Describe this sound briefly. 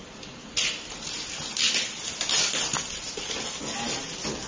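Plastic calf-feeding bottle parts handled by hand: the hard screw cap and rubber teat clicking and knocking against the plastic bottles, with brief rustles, in scattered sharp clicks.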